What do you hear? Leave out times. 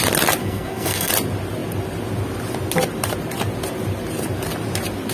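A deck of oracle cards shuffled by hand.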